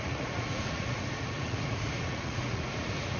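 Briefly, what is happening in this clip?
Steady low rumble under a hiss: a car on fire burning fiercely, with a fire engine's diesel engine and pump running close by.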